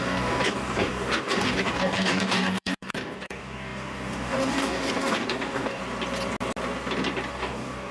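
Mini excavator's engine running while it digs, with frequent clanks and knocks from the bucket and arm working the soil. The sound cuts out briefly about two and a half seconds in.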